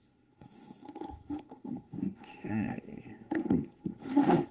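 Hands working the tight lid of a rigid cardboard record box set off its base. The lid rubs and squeaks against the box in short, uneven scrapes that grow louder, strongest near the end.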